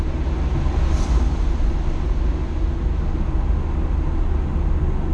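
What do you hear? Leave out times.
Engine and tyre noise heard inside a car driving through a road tunnel: a steady low rumble.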